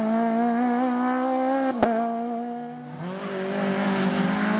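Rally car engine held at high revs as the car pulls away, cut off by a sharp click about two seconds in. A second rally car's engine then comes up, getting louder with its revs climbing as it approaches.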